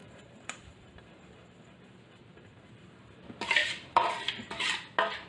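Spatula scraping and turning roasted wheat flour around a steel bowl: a quick run of scraping strokes starting about three and a half seconds in, after a quiet stretch with one light click. The hot flour is being turned to let the steam out and cool it.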